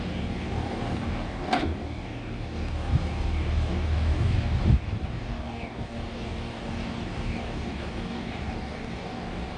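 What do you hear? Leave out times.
Steady hum of running machinery.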